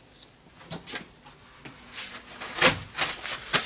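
Scattered light clicks and knocks of metal rotary-hammer parts being handled and set down on a wooden workbench, the loudest about three seconds in.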